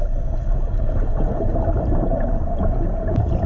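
Underwater ambience: a steady low rumble with a faint constant hum and a few scattered small clicks.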